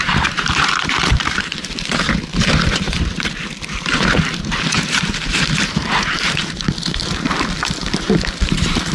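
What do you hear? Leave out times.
Wood campfire crackling and popping steadily, with a few sharper, louder pops now and then.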